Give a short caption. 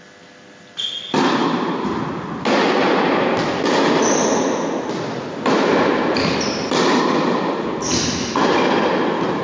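Tennis ball being hit by rackets and bouncing on an indoor court in a rally, each hit echoing in the big hall.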